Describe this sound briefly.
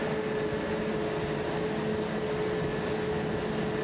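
Claas Jaguar 840 self-propelled forage harvester at work chopping standing maize and blowing the chopped silage into a trailer: a loud, steady machine noise with a constant whining hum over the engine's drone.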